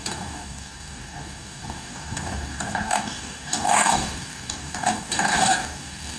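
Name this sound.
skimmer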